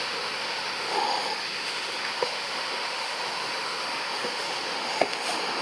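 Steady outdoor forest background noise with a faint high-pitched steady drone over it, broken by a few soft clicks, the sharpest just before the end.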